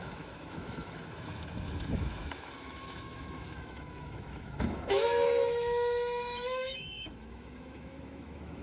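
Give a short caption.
McNeilus rear-loader garbage truck working: air hisses in bursts.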